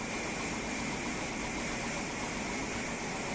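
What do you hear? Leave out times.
Woven label loom weaving at speed: a loud, fast, even mechanical clatter that never lets up, with a steady high hum running under it.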